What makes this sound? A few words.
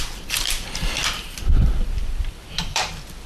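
plastic bag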